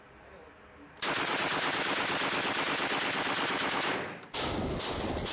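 A World War II MP40 9mm submachine gun firing full auto. A long rapid burst starts about half a second in and lasts about three seconds. After a brief break the firing resumes, sounding duller, and carries on.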